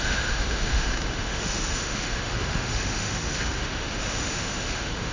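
Small waves washing against a rocky shoreline, with wind rumbling on the microphone.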